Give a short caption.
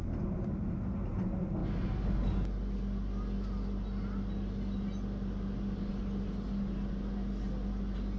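Moving passenger-train coach: steady running rumble with a constant low hum.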